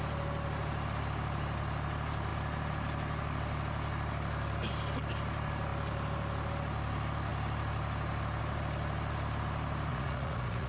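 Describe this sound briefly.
Deutz 5206 tractor's air-cooled four-cylinder diesel running steadily under load while pulling a seedbed harrow, heard from inside the cab.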